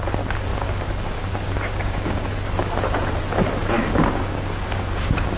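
Steady hiss and crackle of an old film soundtrack over a low hum, with faint scattered scratches.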